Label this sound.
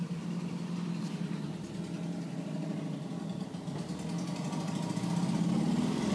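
vehicle engine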